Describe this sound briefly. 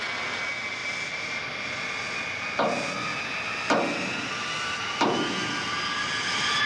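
Jet airliner engines whining.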